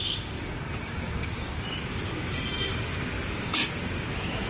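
Steady traffic rumble from a busy road, with one short, sharp click about three and a half seconds in.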